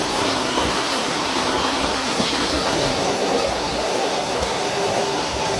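Steady rushing of a nearby river flowing, with soft low bumps now and then.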